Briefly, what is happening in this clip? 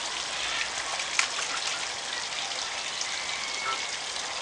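Greater flamingos calling.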